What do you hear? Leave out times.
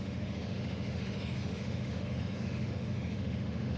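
EMD GR12 diesel-electric locomotives' two-stroke diesel engines working as a freight train approaches, a steady low engine note growing steadily louder as it nears.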